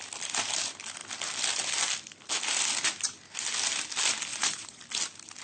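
Clear plastic sleeve of a cross-stitch kit crinkling as it is handled, in irregular bursts with the sharpest crackle about four seconds in.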